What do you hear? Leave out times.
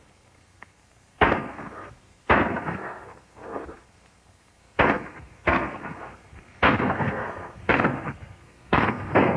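A gunfight: dozens of gunshots at irregular spacing, some in quick runs, each ringing briefly.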